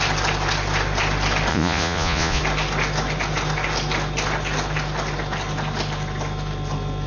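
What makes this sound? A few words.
applause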